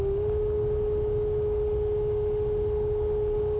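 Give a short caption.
Electric ducted fan of an FMS Futura 80 mm RC jet running under power: a steady whine with overtones, over a low rumble.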